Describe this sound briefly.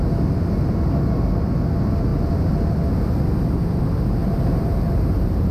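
Steady low drone of a cargo ferry's diesel engines, with a thin, steady whine above it.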